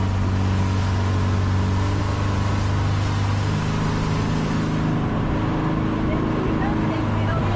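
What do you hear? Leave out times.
Motorboat engine running steadily under way, a constant deep drone with wind and water rush over the open deck.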